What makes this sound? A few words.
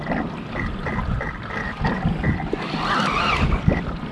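waves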